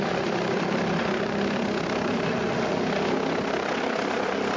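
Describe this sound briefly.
Helicopter descending to land close by, its rotors and engine making a loud, steady roar.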